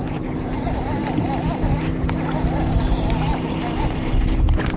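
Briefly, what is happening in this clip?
Low, steady electric hum of a bow-mounted trolling motor pushing a bass boat.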